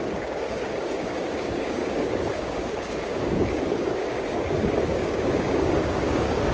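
Small mountain-stream waterfall rushing over rock: a steady wash of falling water that grows a little louder about four seconds in.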